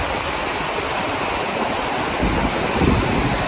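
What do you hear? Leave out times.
Surf washing onto a sandy beach, a steady rushing hiss.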